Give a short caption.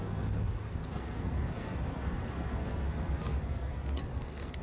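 Steady low rumble of nearby road traffic.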